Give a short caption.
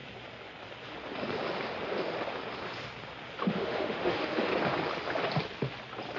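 A boat motor slows down with its pitch falling.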